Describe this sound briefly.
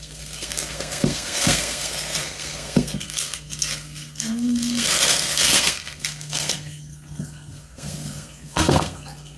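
Clear plastic packaging crinkling and rustling as it is handled and unwrapped, with a few sharp clicks and knocks, over a steady low hum.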